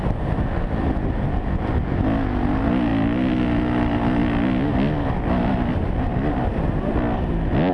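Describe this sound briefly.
Motocross dirt bike engine revving hard and backing off again and again as the rider works through the gears, heard from a helmet camera with wind noise on the microphone.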